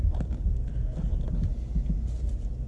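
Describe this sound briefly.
A steady low rumble, with scattered light clicks and taps from a fillet knife and gloved hands working a fish carcass on a cutting board.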